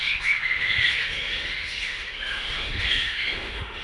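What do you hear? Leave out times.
A flock of caged budgerigars chattering without pause, many short high calls overlapping.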